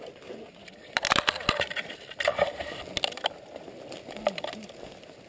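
Footsteps crunching through dry leaves and brush, with twigs cracking and branches scraping past in irregular clusters.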